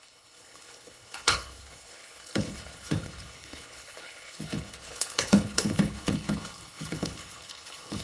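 Kimchi and chili-tuna fried rice sizzling in a nonstick frying pan while a metal spoon stirs it, with repeated sharp clinks and scrapes of the spoon against the pan.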